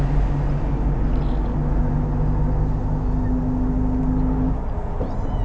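Bus engine running with a steady low drone, heard from inside the cabin; the note dips briefly about five seconds in. Near the end a frightened Persian kitten gives a faint mew.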